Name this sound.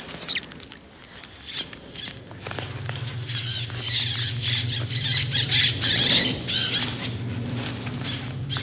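monkey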